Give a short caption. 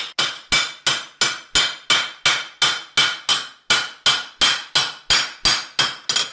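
Hammer blows on a curved steel cuirass plate held over the jaws of a bench vise, shaping the metal.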